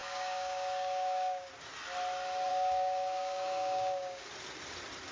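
Toy train whistle from the postwar Lionel 681 turbine's tender, blowing a steady two-note chord in blasts: one ends about one and a half seconds in, a second lasts about two seconds, and a third starts just at the end. Under it runs the steady noise of the train rolling on the track.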